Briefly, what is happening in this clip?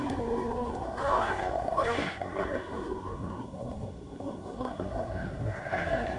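A monster's roaring over a dense, steady rumble.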